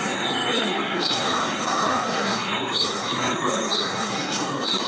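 Four short, high bird chirps, the last three about a second apart, over steady background noise.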